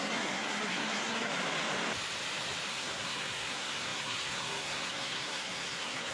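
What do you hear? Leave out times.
Steady rushing of a woodland waterfall and its rocky creek cascade.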